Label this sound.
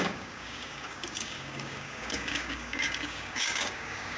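metal tools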